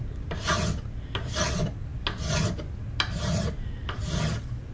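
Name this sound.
file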